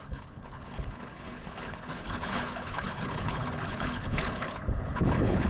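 Heavy rain and gusting wind in a thunderstorm, steadily growing louder, with wind buffeting the microphone in the last second or so.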